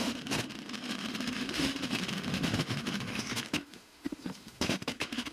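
Wind rush on a handlebar-mounted camera on a road bike, fading as the bike slows, followed by rapid irregular clicking and rattling from the bicycle as it coasts toward a stop.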